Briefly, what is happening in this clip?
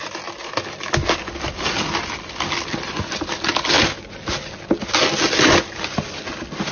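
Plastic cling-film wrapping being pulled off a cardboard parcel by hand, crinkling and rustling in irregular bursts.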